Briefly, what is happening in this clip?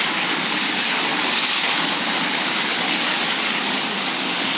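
Thunderstorm rain and wind rushing through the trees.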